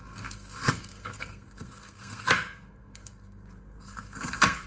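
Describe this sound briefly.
Kitchen work.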